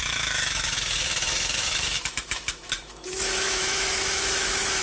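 Continuous rapid rattle of toy machine-gun fire in a children's war game. It stutters and breaks off about two seconds in, then resumes with a steady tone under it, which dips at the end.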